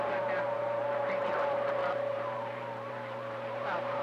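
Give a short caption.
CB radio loudspeaker receiving skip: a steady whistle tone over static hiss and hum, with faint warbling, garbled voices underneath.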